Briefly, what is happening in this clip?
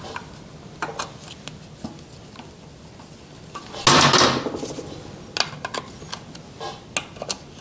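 Small metal clicks and taps of a screwdriver, screws and washers being handled against a motorcycle's ignition stator plate.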